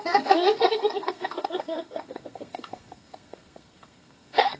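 Young children giggling: rapid pitched bursts of laughter that trail off over the first two to three seconds, then a short fresh burst of laughter near the end.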